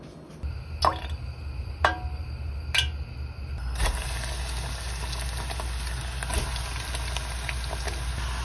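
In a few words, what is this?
deep frying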